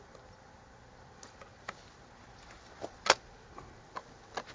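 Scattered clicks and light knocks of a shotgun being handled and brought up to the shoulder, about eight in all, the loudest a sharp click about three seconds in.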